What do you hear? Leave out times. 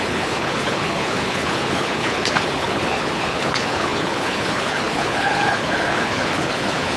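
Steady outdoor background noise.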